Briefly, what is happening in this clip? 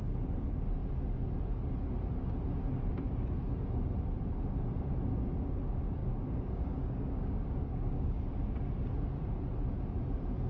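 Steady road noise of a car driving on the interstate at highway speed: an even, low engine and tyre rumble.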